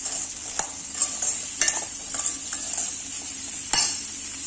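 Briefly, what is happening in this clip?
Boiled chickpeas with a tempering sizzling in a stainless steel pan while a perforated steel spatula stirs them.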